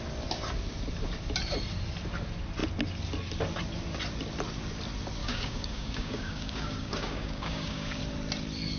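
Metal spoon stirring and scraping a thick fish-and-coconut-milk curry mixture in an aluminium pot, with scattered small clinks and one sharper knock about two and a half seconds in.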